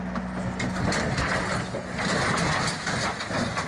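An idling engine hums steadily under a loud, rough crackling noise.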